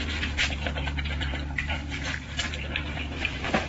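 A person chewing close to the microphone: irregular soft mouth clicks and small crunches, over a faint steady low hum.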